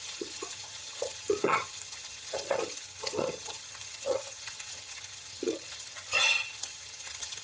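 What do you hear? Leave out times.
Onions, potatoes, broccoli and peas sizzling in oil in a frying pan while a wooden spatula stirs them, with repeated short scrapes and knocks of the spatula against the pan.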